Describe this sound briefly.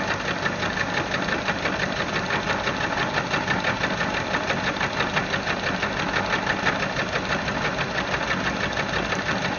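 Domestic sewing machine running steadily at speed, sewing a long-stitch gathering line through a folded calico strip, with a fast even rhythm of needle strokes.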